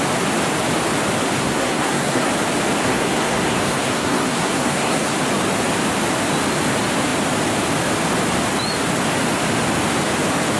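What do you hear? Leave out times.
Muddy floodwater pouring over a lake's long overflow weir and churning in the pool below: a loud, steady rush of water.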